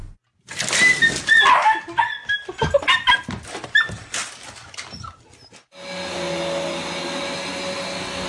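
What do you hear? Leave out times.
A dog whining and yelping in short, bending cries.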